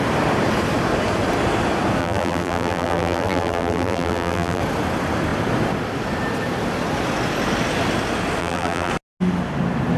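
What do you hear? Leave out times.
Sports car engines and street traffic as cars drive past.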